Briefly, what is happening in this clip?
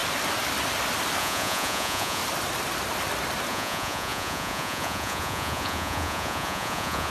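Fast-flowing river rushing over stones below a waterfall.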